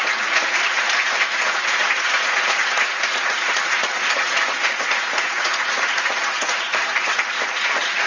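An audience applauding steadily: many hands clapping together.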